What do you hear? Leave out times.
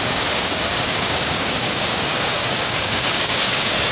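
Kapuzbaşı waterfall.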